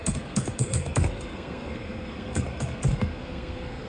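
Computer keyboard typing: a quick run of about eight keystrokes in the first second or so, a pause, then four more keystrokes between about two and a half and three seconds in.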